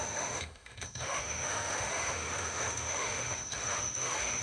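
Hand-held electric drill running as it bores a hole in a two-stroke engine crankcase, its motor pitch wavering under load over a steady high whine. The drill stops for a moment about a second in, then runs again.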